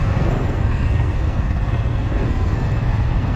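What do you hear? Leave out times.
Steady low rumble of motorcycle engines and street traffic, with vehicle horns honking.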